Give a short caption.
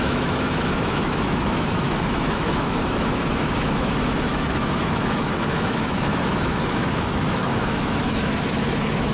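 Mahindra Yuvo 585 DI tractor's four-cylinder diesel engine running steadily as the tractor drives along, under a constant rushing noise.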